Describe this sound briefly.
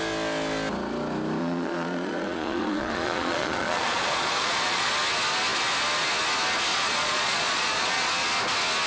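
KTM 890 Duke's parallel-twin engine breathing through an Austin Racing aftermarket exhaust, pulled up through the revs at full throttle on a dynamometer.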